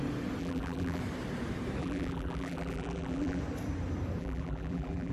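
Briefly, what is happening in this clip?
Steady, loud rumbling hiss of wind buffeting a handheld camera's microphone outdoors, gusting slightly but never dropping away.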